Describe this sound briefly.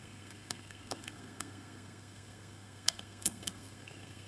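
Small sharp clicks and taps of fingers working the mainboard and plastic frame of a disassembled Huawei Y550 smartphone.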